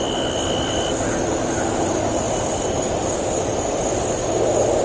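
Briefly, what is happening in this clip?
Outdoor ambience.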